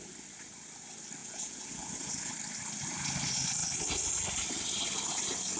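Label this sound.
small engine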